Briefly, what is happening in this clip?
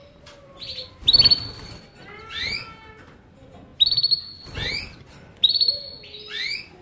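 A small songbird calling over and over.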